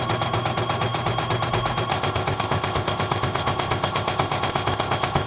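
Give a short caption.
CNY E900 portable computerized embroidery machine stitching a test design: a rapid, steady needle clatter with a high whine over it that dips briefly a few times.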